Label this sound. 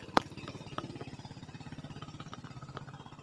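engine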